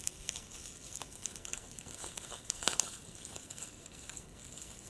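Plastic bubble wrap crinkling and crackling as it is handled and pulled open by hand, with a short louder flurry of crackles about two and a half seconds in.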